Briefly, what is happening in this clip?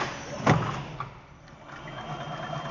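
Wire mesh weaving machine running.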